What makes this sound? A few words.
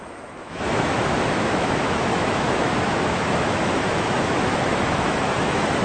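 rushing water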